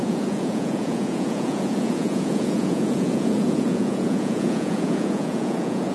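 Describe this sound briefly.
Ocean surf breaking on a sandy beach: a steady rush of waves rolling in and foaming toward the shore.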